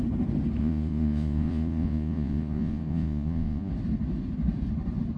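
A passenger train running on the line: a steady low rumble of wheels on rail with a steady hum and a few faint clicks, easing slightly toward the end.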